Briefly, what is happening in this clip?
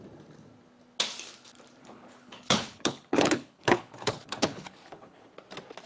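Plastic packaging bags crinkling and rustling as keyboard parts are handled, with scattered sharp clicks and knocks.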